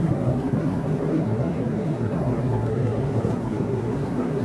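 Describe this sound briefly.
Car driving, heard from inside the cabin: a steady engine hum and tyre-on-road noise.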